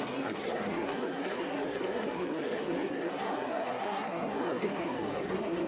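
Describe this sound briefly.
Class 66 diesel locomotive, with its two-stroke V12 engine, approaching and passing, its engine note rising as it nears. A long rake of loaded container flat wagons follows.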